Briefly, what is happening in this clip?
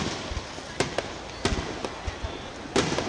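Aerial firework shells bursting in the sky: a string of sharp bangs at uneven intervals, several coming in quick succession.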